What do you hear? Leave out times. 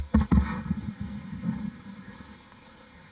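A few sharp knocks.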